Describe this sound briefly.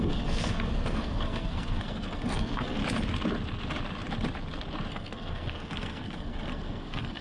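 Wind rumbling over the microphone and mountain-bike tyres rolling over a dirt trail, with scattered sharp clicks and rattles.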